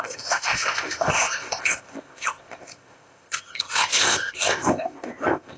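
Close-up chewing and crunching of potato chips, crisp crackling at first, then after a short pause a run of loud crunches as a fresh chip is bitten about three and a half seconds in.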